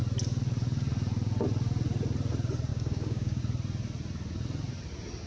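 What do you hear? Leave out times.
A steady, low engine drone, like a motor vehicle running nearby, with a fast even pulse.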